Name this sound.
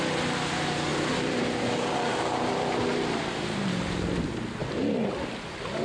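jet boat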